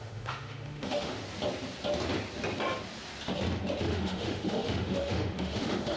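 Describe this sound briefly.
Stir-frying in a wok over a high gas flame.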